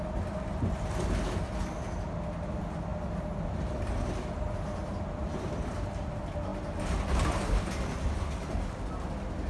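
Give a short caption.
Ride inside a 2019 New Flyer XD60 articulated diesel bus on the move: steady engine and road rumble.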